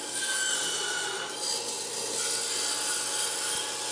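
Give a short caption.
SK11 SWB-300W benchtop band saw cutting a thick block of wood.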